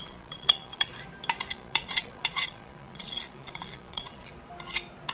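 A metal spoon scraping a sticky honey-and-molasses mixture out of a glass bowl, clinking against the glass in a run of irregular sharp clicks.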